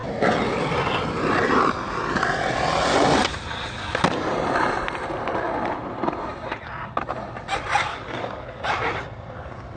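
Skateboard wheels rolling over rough concrete banks, with scattered clacks of the boards. There is one sharp, loud board clack about four seconds in.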